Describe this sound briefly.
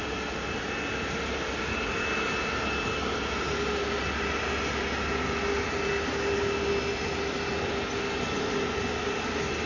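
Jet airliner engines running: a steady rumble with high whining tones held over it.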